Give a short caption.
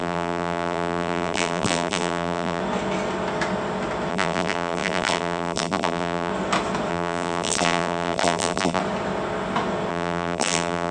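Sharp plastic clicks and knocks, about nine spread over the stretch, from an Epson L4160 ink-tank printer's parts being handled: its rear paper support raised and its scanner lid reached for. A steady low hum runs underneath.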